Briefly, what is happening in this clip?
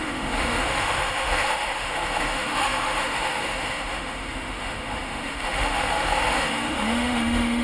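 Motorcycle engine running under way, with a steady rush of wind noise.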